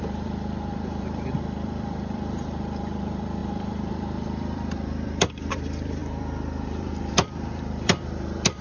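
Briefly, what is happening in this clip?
Knife chopping and cutting through small game carcasses on a cutting board: about fifteen sharp, irregular knocks. Under them an engine runs steadily with a low drone.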